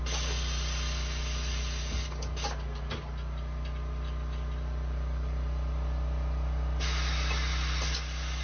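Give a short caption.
Pneumatic tire changer at work while mounting a tire on an alloy rim.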